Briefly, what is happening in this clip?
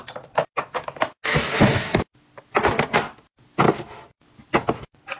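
Makeup items and toiletries being set down and shuffled into clear plastic organizer bins, a quick run of clacks and knocks of hard plastic on plastic.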